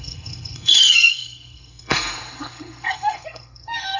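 Crickets chirping in a steady pulsing trill. About a second in comes a loud, short high-pitched squeal that falls in pitch, then a single sharp crack about two seconds in, and a few brief high-pitched sounds near the end.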